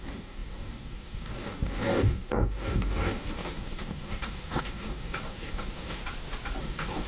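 Rubbing and handling noise as a resin-covered tray is tilted and shifted by hand, with two sharp knocks about two seconds in and scattered small clicks.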